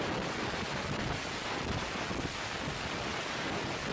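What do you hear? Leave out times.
Wind buffeting the microphone and water rushing past the hull of a small open motorboat under way.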